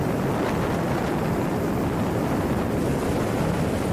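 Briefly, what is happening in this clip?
Steady rush of wind buffeting the microphone and water hissing past the hull of a moving motorboat.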